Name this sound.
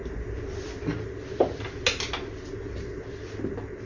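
objects handled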